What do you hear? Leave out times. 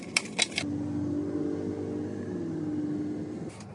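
Plastic packaging of a tube of glue crackling and tearing as it is opened.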